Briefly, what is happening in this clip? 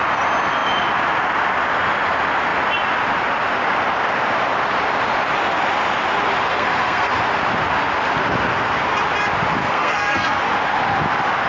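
Steady traffic noise from a busy multi-lane city road, the mixed sound of many passing cars, vans and buses.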